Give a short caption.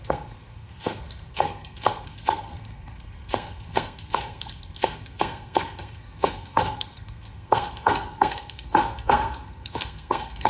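A steel cleaver chopping green onions on a wooden cutting board.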